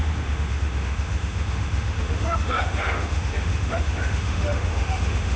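1967 Corvette's 427 V8 with Tri-Power triple carburetors idling steadily with a fast, even low pulse while the carburetors are being adjusted.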